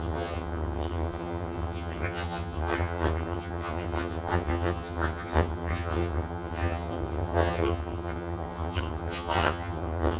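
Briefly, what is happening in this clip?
A person eating rice and chicken feet curry by hand close to the microphone: chewing.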